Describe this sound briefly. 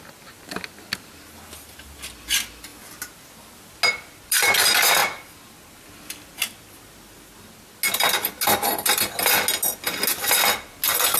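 Metal kitchen utensils (whisks, spoons, a slotted turner) clinking and rattling against each other and against a ceramic utensil crock as they are put in and arranged by hand. The clatter comes in four bunches.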